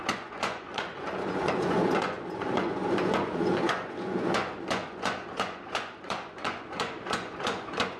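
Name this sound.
hammer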